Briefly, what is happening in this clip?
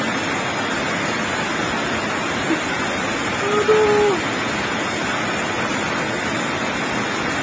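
Heavy rain pouring down steadily, an even, unbroken hiss of the downpour.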